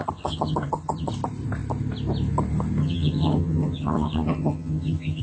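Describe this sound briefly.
Chickens clucking as they peck at scattered feed, in quick runs of short clucks.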